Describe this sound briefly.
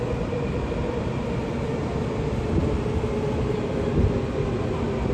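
Steady hum and rumble of a Taiwan High Speed Rail 700T trainset, with a few faint knocks.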